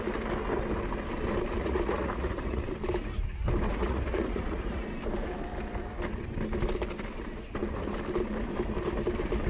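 Mountain bike riding down a rough dirt trail: tyres rolling over dirt and rock, with continuous rattling and clattering from the bike.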